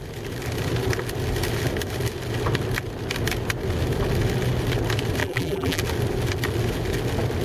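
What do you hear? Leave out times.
Rain falling on a car, heard from inside the cabin, over a running car engine and tyres on a wet road.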